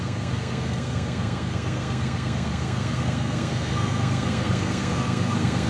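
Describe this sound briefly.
Diesel locomotive approaching, its engine drone and a steady whine growing steadily louder.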